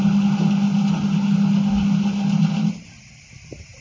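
Engine running steadily at a constant speed with a strong low hum, cutting off abruptly about three seconds in.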